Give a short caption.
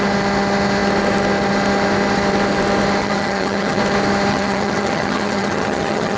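Model aircraft's motor and propeller running at a steady, unchanging pitch, heard through the onboard camera's microphone with a rush of air noise over it.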